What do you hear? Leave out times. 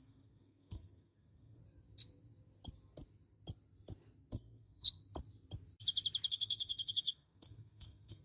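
Kolibri ninja sunbird singing.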